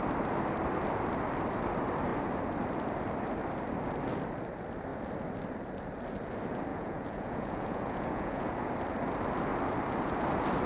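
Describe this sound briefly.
Steady rush of airflow and motor noise on a camera riding aboard a Multiplex Blizzard RC plane in flight.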